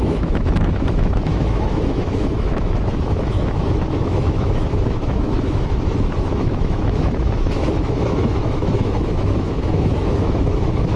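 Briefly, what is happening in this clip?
Indian Railways express train running at speed, heard from the coach window: a steady, loud rumble and rush of the wheels on the rails, with scattered clicks.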